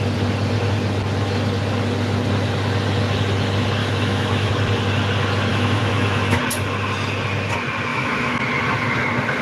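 Espresso machine running with a steady low hum under a hiss, and a faint whistle that slowly falls in pitch. A touch button is pressed with a couple of light clicks about six and a half seconds in, and the low hum stops just after.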